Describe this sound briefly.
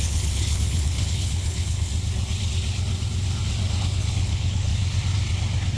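Freight train moving away just after its rear locomotive has passed.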